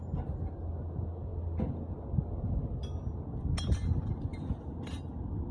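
Steady low hum of a pipe clamp forming machine running, with scattered sharp metallic clinks of bent steel flat-bar clamps being handled, most of them past the middle.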